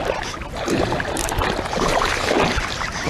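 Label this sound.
fish splashing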